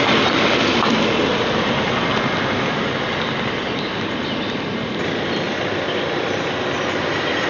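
Mercedes-Benz C-Class coupe driving past and up a driveway: steady engine and tyre noise that fades as it pulls away and grows a little again as it comes back toward the microphone. A single sharp click about a second in.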